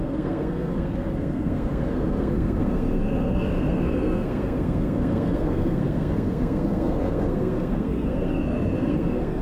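Wind turbine noise heard from about 100 m, played back through loudspeakers in a listening lab: a loud, steady low rumble with a faint higher swell that rises and falls twice, about five seconds apart.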